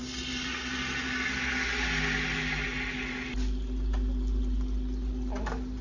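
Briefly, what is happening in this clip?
Short ribs and salmon fillets sizzling as they fry in oil in pans, the hiss swelling and fading as pieces are added and turned, with a few clinks of tongs and spatula. A steady low hum runs underneath.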